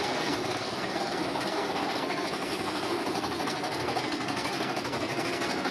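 Mine-train roller coaster running along its track: a steady rattle and rush from the cars and the wind.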